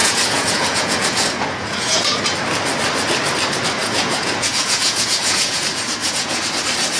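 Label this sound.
hand sanding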